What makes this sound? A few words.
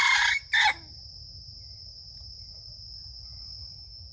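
rooster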